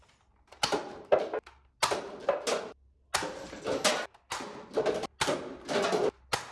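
Toy foam-dart blaster firing a rapid series of about ten shots, roughly two a second, starting about half a second in, as the darts knock over a stack of paper cups.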